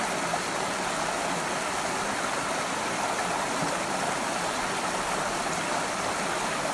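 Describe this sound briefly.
A forest stream running: a steady, even rush of flowing water with no breaks.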